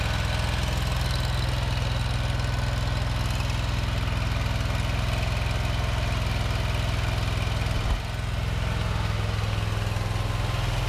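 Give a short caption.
Honda GX690 V-twin petrol engine running steadily while driving a 3000 psi interpump pressure-washer pump.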